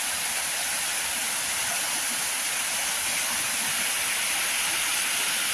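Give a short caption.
Rushing water of a rocky stream pouring over rapids.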